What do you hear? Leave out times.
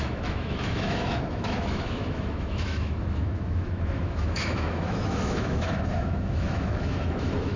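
Double-stack intermodal freight cars rolling past at speed: a steady low rumble with irregular sharp clacks of wheels over the rail joints.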